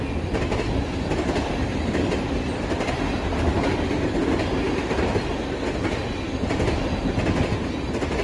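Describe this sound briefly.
Freight train of tank cars rolling past on the rails: a steady, loud rumble of steel wheels with a continuous clatter of wheels over rail joints.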